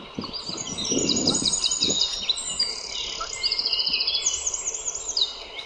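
Several small songbirds singing at once: high rapid trills and runs of repeated notes that overlap one another.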